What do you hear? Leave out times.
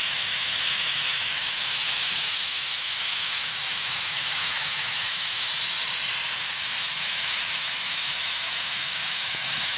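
Dubs crane tank steam locomotive's safety valves blowing off: a loud, steady hiss of escaping steam, the sign of the boiler at full working pressure.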